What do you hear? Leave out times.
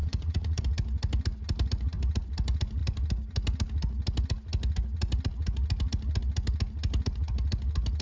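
Harley-Davidson Shovelhead V-twin engine running steadily through its exhaust, a fast, even train of low pulses with no revving or change in speed.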